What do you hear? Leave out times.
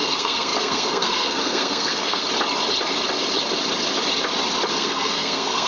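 Diesel-hauled passenger train running at speed, heard from an open carriage window: a steady rush of wind and running noise that does not let up.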